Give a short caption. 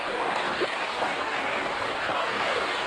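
Shallow stream rushing over rocks in a small cascade close to the microphone: a steady, even rush of water.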